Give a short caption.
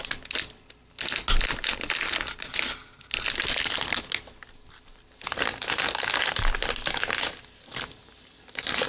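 A crinkly plastic snack wrapper being handled and torn open: several bursts of crinkling and tearing with short pauses between them.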